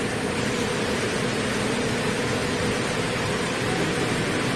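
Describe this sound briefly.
Steady, unbroken machine noise of a large circular saw cutting granite blocks, a wide grinding hiss with a faint underlying hum.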